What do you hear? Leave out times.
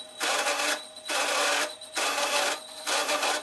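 Benchtop metal lathe turning in low gear with the tool cutting metal.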